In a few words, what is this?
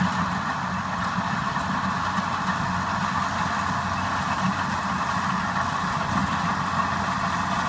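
bulldozer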